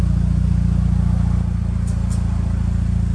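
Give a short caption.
Mitsubishi Lancer Evolution VIII MR's G-Force built 4G63 turbocharged inline-four idling steadily, heard through its large single-tip aftermarket muffler.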